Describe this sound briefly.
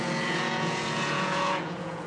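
Several stock race cars running laps on a paved short oval, their engines revving up and down as they pass through the turns and along the straight, with the sound of one car swelling and fading under the others.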